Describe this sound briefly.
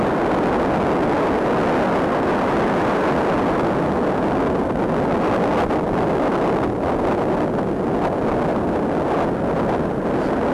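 Loud, steady wind rushing over the microphone of an eyeglass camera on a moving bicycle, drowning out other sound.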